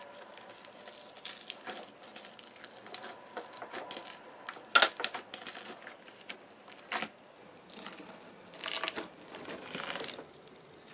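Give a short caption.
Hands kneading and stretching blue slime packed with pearl beads, which were added to make it crunchy: faint, irregular sticky crackles and pops.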